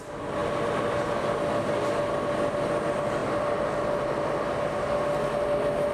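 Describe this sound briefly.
CNC vertical knee mill cutting a bar: the spindle and end mill run with a steady whine.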